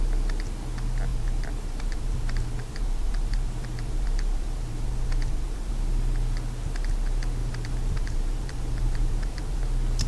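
Light, irregular clicking of computer keyboard keys over a steady low hum.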